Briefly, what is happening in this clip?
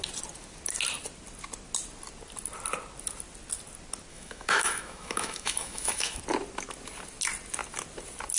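Close-miked, sticky chewing and mouth sounds of someone eating wet edible clay paste (Tavrida clay), with irregular sharp clicks throughout and a few louder ones.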